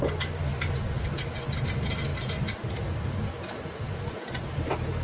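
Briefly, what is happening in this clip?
Scattered light clicks and taps of small parts being handled and fitted into a painted telephone bell-set base, heard over a steady low hum.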